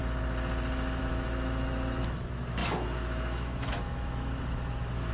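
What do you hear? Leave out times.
Engine of heavy digging equipment running steadily, with a whine that shifts in pitch now and then and a few short knocks at intervals.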